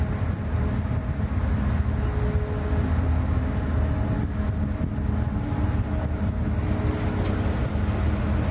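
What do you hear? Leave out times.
Large COSCO Shipping container ship passing close by: a loud, steady low rumble of its engines and machinery, with several steady droning hums.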